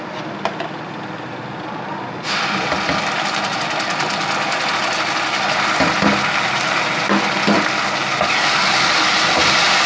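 Hot oil and fried onions sizzling in a pot. About two seconds in, the sizzle jumps suddenly louder as ginger-garlic paste goes into the hot oil, and it keeps building. Spoons knock against the pot a few times during stirring.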